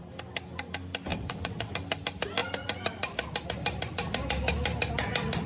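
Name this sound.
ticking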